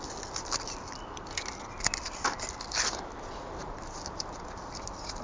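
Aluminium foil crumpled and pressed by hand into a ring around a beer glass: a run of faint crackles and rustles, thicker in the first few seconds and sparser after.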